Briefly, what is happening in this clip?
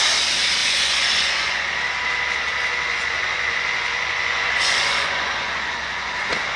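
Grapple truck's diesel engine idling steadily.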